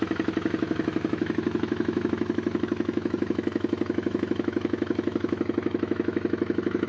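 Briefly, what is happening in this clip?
Stomp 120 pit bike's single-cylinder four-stroke engine idling steadily, with an even, rapid exhaust pulse.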